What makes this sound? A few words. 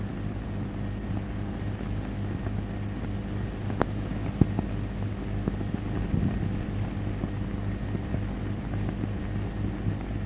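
film soundtrack noise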